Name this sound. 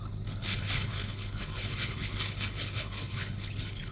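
pouring seeds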